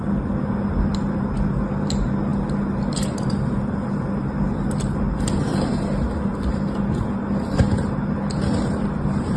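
A thin pointed tool scratching lines into a bar of dry soap, with scattered sharp little clicks and taps as soap bars are handled and set down. Under it runs a steady hiss and low hum.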